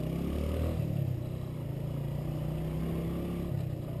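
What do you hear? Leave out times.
Motorcycle engine idling with a fast low pulse.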